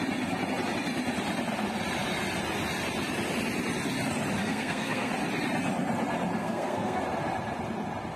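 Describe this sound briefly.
Passenger coaches of an express train rushing past at high speed: a loud, steady rush of wheels on rails and air.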